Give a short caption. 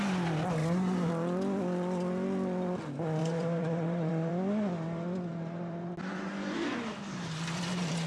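Renault Clio F2000 gravel rally car. It opens with a steady rush of wind and engine noise on its onboard camera.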